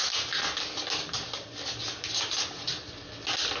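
A soft plastic packet of makeup-remover wipes crinkling and rustling as it is worked open and a wipe is tugged out. A run of crackles eases off in the middle, then a short louder burst comes near the end.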